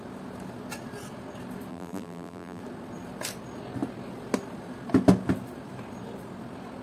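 Small tools and plastic parts being handled on a workbench: a few light clicks, then a quick cluster of louder knocks and taps about five seconds in.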